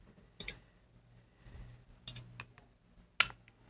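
A few short, scattered clicks at a computer as screen sharing of a presentation is started. There is a pair of clicks early, a small cluster in the middle, and the loudest single click near the end.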